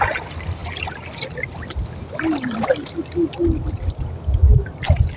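Seawater trickling and splashing as the catch is handled, with a faint voice about halfway through.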